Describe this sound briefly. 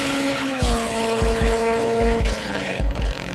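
A car engine revving.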